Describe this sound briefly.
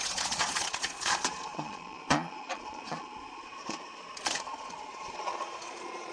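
Electric screw-cone log splitter running with a steady motor hum while birch wood is forced onto the spinning threaded cone: the wood cracks and splinters sharply several times.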